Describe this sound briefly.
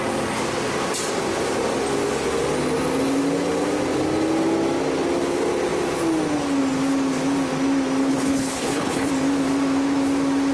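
Transit bus drivetrain heard from inside the cabin.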